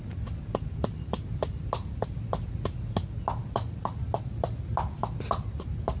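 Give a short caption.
Wooden pestle pounding chilies in a coconut-shell mortar.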